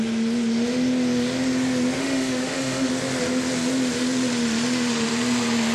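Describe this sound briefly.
A 1996 Dodge pickup's 5.9L Cummins turbodiesel held at full throttle under load while pulling the sled.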